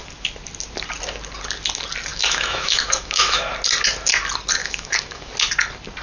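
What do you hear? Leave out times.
Bubble gum chewed close to the microphone.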